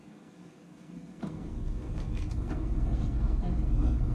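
Wire shopping trolley starting to roll across a hard store floor about one and a half seconds in: a low rumble of the wheels with rattles and clicks from the metal basket.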